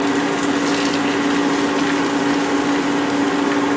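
Egg omelette frying in oil in a metal karahi on an induction cooktop: a steady sizzle over the cooktop's constant hum, with a metal spoon scraping the pan now and then.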